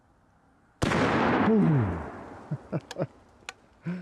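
A single shot from an original 1880s Remington Rolling Block rifle in .45-70 with a black-powder load, about a second in. The report is sharp and dies away slowly over about a second and a half.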